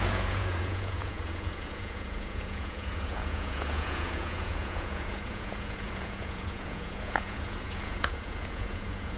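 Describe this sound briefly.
Steady low electric-motor hum of an industrial sewing machine's under-table motor running.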